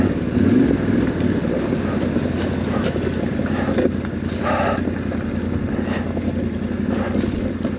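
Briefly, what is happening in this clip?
Yamaha Ténéré 700 World Raid's parallel-twin engine running steadily as the motorcycle rides over a loose, stony track. Stones knock under the tyres, with a few sharper knocks scattered through.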